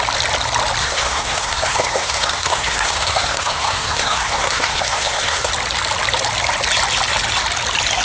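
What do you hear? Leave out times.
Shallow creek water trickling and flowing steadily over rocks.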